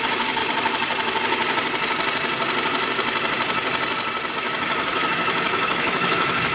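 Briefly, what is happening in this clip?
Homemade rotary steam engine running steadily as an air blower, a fast even clatter with a hiss.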